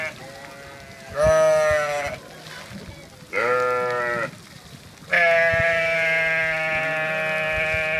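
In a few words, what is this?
sheep and goats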